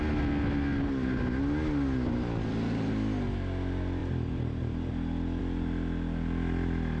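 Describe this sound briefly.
Bajaj Pulsar NS200's single-cylinder engine pulling under load on an uphill road.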